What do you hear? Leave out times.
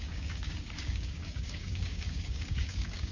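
Water pouring from a discharge outlet in a lake freighter's hull and splashing into the lock below, a steady splashing hiss over a low rumble.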